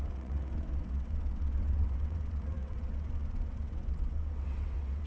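Steady low background rumble with a faint hum, and a few faint clicks about four and a half seconds in.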